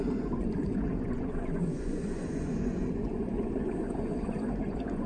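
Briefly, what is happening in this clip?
Underwater sound: a steady, muffled low rush of moving water, with faint scattered higher sounds over it.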